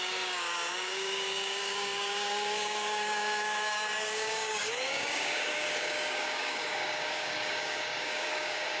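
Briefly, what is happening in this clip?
Benchtop thickness planer running as a wooden post is fed through it, a steady motor whine with cutterhead noise.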